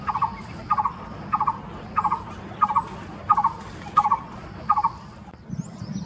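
Coppersmith barbet calling its repeated tuk note, a sound likened to a hammer hitting metal: nine evenly spaced notes about two-thirds of a second apart, stopping about four and a half seconds in.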